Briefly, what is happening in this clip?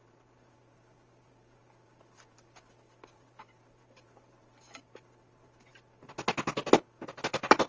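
Wooden spindles knocking and rattling against one another as they are handled.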